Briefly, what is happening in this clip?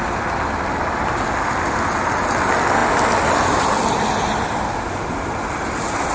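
Steady street traffic noise from a multi-lane road.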